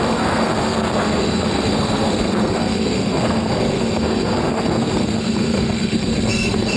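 FPV quadcopter's electric motors and propellers running in flight: a steady hum under a rushing wash of wind noise on the onboard camera's microphone.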